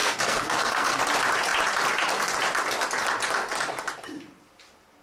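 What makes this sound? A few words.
audience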